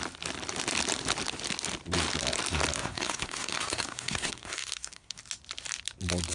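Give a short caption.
Clear plastic wrappers and a plastic bag crinkling as hands handle sealed wound dressings and bandage packs in a car first-aid kit, an irregular crackle throughout.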